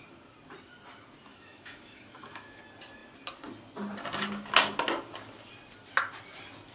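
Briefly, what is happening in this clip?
A spoon and hands mixing a shredded salad in a plastic bowl.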